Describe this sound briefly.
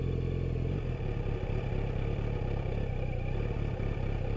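Kawasaki Z900RS's inline-four engine through a full-system exhaust, idling steadily.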